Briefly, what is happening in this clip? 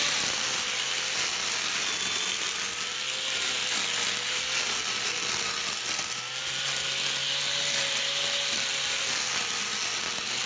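Homemade electric string trimmer, a repaired electric motor spinning nylon cutting line, running steadily while cutting grass, its hum dipping in pitch now and then.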